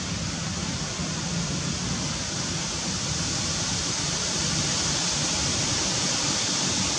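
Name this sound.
noise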